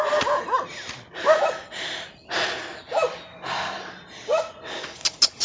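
A man panting hard, with short strained groans on his breaths, out of breath from climbing a steep hill. A few sharp clicks near the end.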